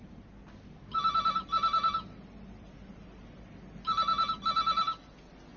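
Desk telephone ringing with two double rings (ring-ring, pause, ring-ring) about three seconds apart, each ring a fast warbling tone.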